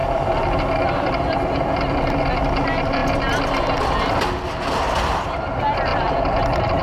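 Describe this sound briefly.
Steady mechanical hum with a constant tone from a mechanical bull ride's machinery, with voices in the background.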